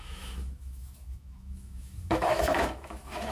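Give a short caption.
Thin clear plastic bag rustling and crinkling while a plastic model-kit sprue inside it is handled.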